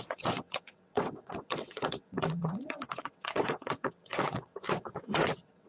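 Stiff clear plastic packaging being pulled and prised off a plastic tray: a run of irregular crinkles, snaps and small knocks that thins out near the end.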